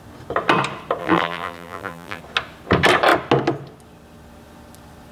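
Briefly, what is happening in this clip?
Small steel bolts and washers being handled and fitted into a metal bracket: irregular clinks, clicks and rattles.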